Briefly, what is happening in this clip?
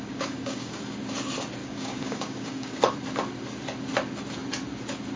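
Paper towel roll rustling and crinkling in short, irregular crackles as a cat claws and bites at it.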